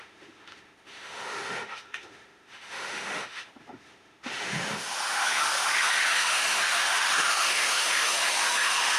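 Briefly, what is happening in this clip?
A long-handled scraper is pushed across a wet rug in several short scraping strokes.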